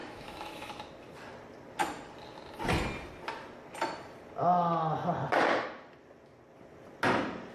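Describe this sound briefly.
Small lawnmower engine pull-started by its recoil starter rope.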